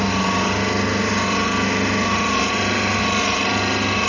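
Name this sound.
wood lathe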